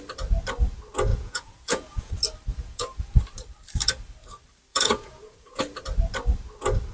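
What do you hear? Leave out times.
A metal hand tool clicking and clinking as it is worked against a scooter's front wheel hub: irregular sharp clicks mixed with dull knocks, in two runs.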